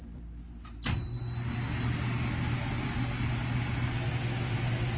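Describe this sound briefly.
Stand-up tanning booth switching on with a click: its UV lamps and cooling fans start up as a steady electric hum and rush of air, with a short high beep.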